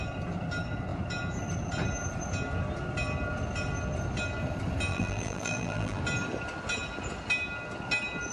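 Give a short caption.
A train rolling past on jointed track.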